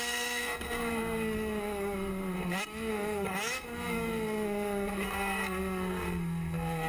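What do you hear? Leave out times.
Ferrari 360 Challenge Stradale's V8 heard at the exhaust tips under way on track, its note climbing and falling as the car speeds up and slows.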